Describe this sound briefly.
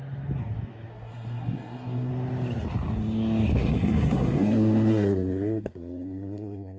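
Rally cars driven flat out on gravel stages, one pass after another: engines revving hard, rising and dropping in pitch through gear changes as each car goes by, with abrupt changes between passes.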